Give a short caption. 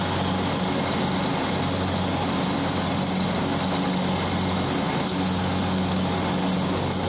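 John Deere X724 garden tractor's engine running steadily at mowing speed with the mower deck cutting grass, a low even hum that pulses rhythmically.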